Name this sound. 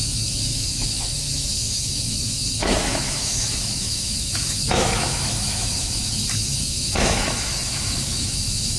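Roman candle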